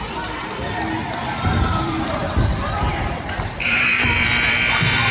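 Basketball thudding on a hardwood gym floor, then the gym's scoreboard buzzer sounds suddenly about three and a half seconds in and holds a loud, steady buzz: the horn ending the first half.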